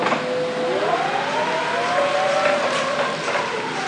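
A 1994 Linde E16S electric forklift driving and turning on a smooth concrete floor, with whining tones that rise and fall as it moves, and a few short clicks.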